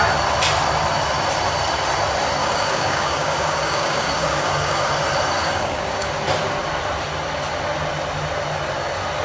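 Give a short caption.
Steady roar of gas stove burners under pans of boiling clams and snails, with a few sharp clinks of utensils and pans against metal.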